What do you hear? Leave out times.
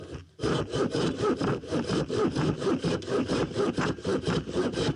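Handsaw cutting a wooden board.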